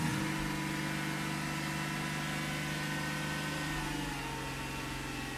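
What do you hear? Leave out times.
Mercedes-Benz V8 engine revved up from idle and held at a fast idle of around 2,500–3,000 rpm.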